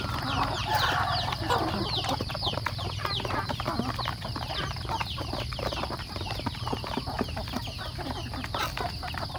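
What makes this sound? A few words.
chickens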